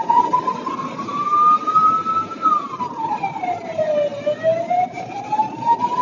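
Emergency vehicle siren wailing: a single tone slowly rising in pitch, falling about two and a half seconds in, then rising again, over the hum of street traffic.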